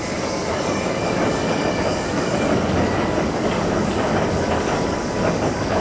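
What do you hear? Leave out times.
Steam-hauled train (JNR Class 8620 locomotive No. 58654 with its carriages) crossing a steel truss railway bridge: a loud, steady rumble of wheels on the rails and bridge.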